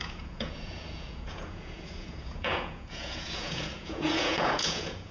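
Hands moving a small mower alternator and metal combination wrenches about on a wooden workbench: light rubbing and scraping, a sharp knock about two seconds in, and a louder scrape with a clack near the end.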